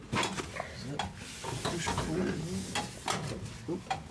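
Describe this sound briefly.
Irregular clicks, knocks and light metallic rattling as hands work a lever and knob under the dashboard of a 1953 Chevrolet truck.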